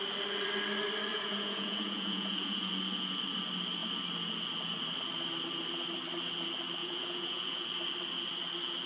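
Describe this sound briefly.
Evening insect chorus.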